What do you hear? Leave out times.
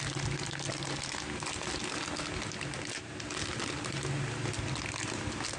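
Clear plastic bag crinkling continuously as it is handled and pulled open by hand, in a dense run of irregular crackles.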